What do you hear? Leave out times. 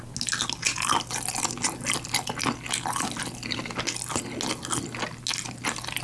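Close-miked biting and chewing of a galbi-sauce-glazed roasted chicken drumstick, with many irregular sharp clicks.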